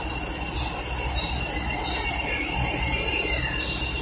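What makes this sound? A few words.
chirping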